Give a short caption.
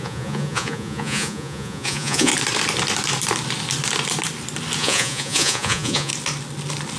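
Parchment paper crinkling and crackling in irregular bursts as it is peeled off the sides of a baked sponge cake. A few light ticks come first.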